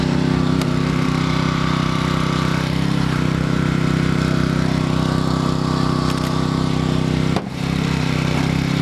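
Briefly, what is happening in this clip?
Small petrol engine of a hydraulic rescue-tool power unit running steadily at a constant speed.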